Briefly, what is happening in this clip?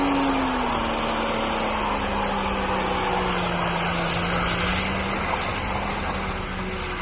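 Ford Falcon sedan doing a burnout: the engine is held at high revs that swing up and down while the spinning rear tyres squeal and skid.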